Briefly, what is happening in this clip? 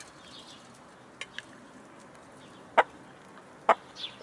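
Brown laying hens clucking while they peck at food in a metal bowl, with a few sharp pecking clicks.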